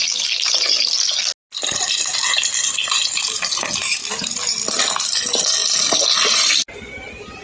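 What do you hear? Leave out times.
A stone roller crushing and grinding ginger and garlic on a flat grinding stone (sil-batta), making irregular scraping and knocking of stone on stone.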